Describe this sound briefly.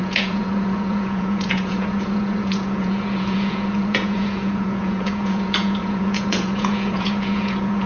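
Squelchy mouth sounds of chewing sticky, melted marshmallow, with several sharp clicks of a metal spoon scattered through, over a steady low hum.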